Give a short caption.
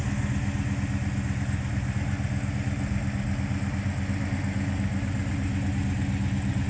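A 1972 Chevrolet El Camino SS's 454 big-block V8 idling steadily.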